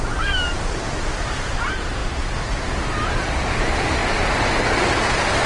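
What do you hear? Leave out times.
Recorded ocean waves washing in and easing back in slow swells.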